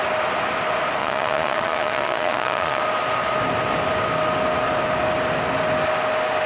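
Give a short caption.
Steady rushing noise with a constant mid-pitched hum, unchanging throughout: the running machinery of a cruise ship heard on deck.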